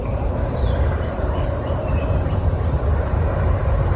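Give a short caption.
Outdoor background: a steady low rumble, with a few faint bird chirps now and then.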